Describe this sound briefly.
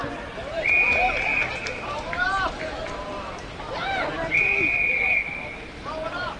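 Spectators and players shouting and calling out across the football ground.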